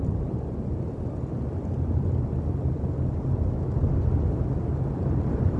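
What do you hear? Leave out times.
Wind buffeting an outdoor microphone: a steady low rumble that swells a little, with one faint tick late on.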